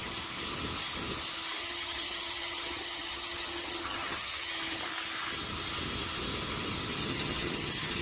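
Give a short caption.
Cordless drill spinning a wire brush wheel against the threads of a brake caliper bracket bolt clamped in a vise, scrubbing the threads clean.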